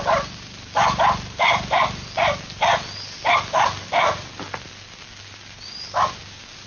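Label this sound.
dog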